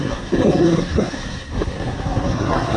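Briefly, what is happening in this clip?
RC helicopter flying aerobatics: rotor blade noise and motor whine rising and falling in pitch as it manoeuvres and passes, with a few sharp thumps.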